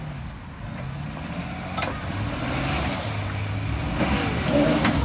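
Pickup truck engine working under load as it tows another pickup over rough ground, its note stepping up and down and growing louder. A faint high whistle rises and falls, and a few sharp knocks come about two seconds in and near the end.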